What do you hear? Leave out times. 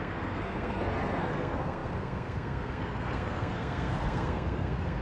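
Road traffic on a busy multi-lane road: a steady rush of cars and pickups driving past, swelling a little as vehicles go by.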